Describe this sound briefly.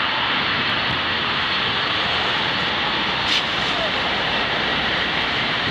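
The four turbofan engines of an Antonov An-124-100M taxiing at low thrust make a steady jet roar with a high whine whose tones shift in pitch as the aircraft turns.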